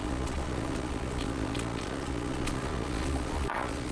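Egg-topped tortilla cooking in a non-stick frying pan, with sparse faint crackles of sizzling over a steady low hum, and one sharp knock about three and a half seconds in.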